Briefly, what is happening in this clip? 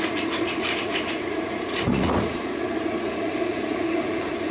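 A single hammer tap on a punch against the steel blade.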